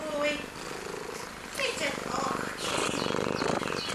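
A tabby cat purring right at the microphone, with a couple of loud scuffing bursts near the end.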